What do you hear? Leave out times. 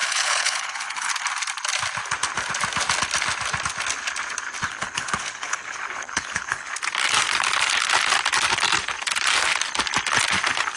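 Seeds rattling out of dried luffa gourds as they are shaken and tapped over a woven bamboo tray.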